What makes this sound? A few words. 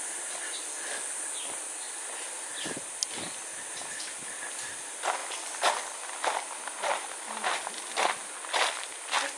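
footsteps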